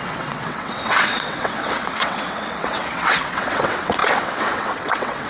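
Footsteps through dry, matted grass and brush: irregular rustling steps with a few sharper snaps.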